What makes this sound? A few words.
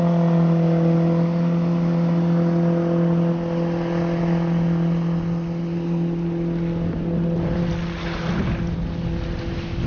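outboard motor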